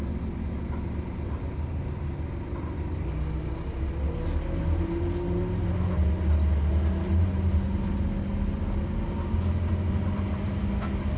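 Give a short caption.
Scania N230UD Omnicity double-decker bus's five-cylinder diesel engine running under way, heard from on board. There is a steady low drone, and the engine's pitch glides up and down as the bus pulls and eases off.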